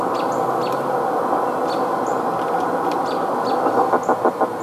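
Steady band-noise hiss from the speaker of an MFJ-9420 20-meter transceiver, with a quick run of pulses about three and a half seconds in. Birds chirp faintly.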